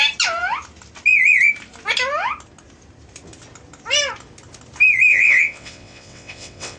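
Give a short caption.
Indian ringneck parakeet calls.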